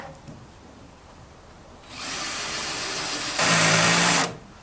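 Cordless drill driving a screw to fix a timber kicker form to its steel bracket. It runs steadily for about two and a half seconds and gets louder for its last second before stopping. A single sharp click comes just after.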